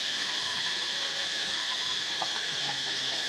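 Insects droning steadily in high even bands, with a short pitched call right at the start.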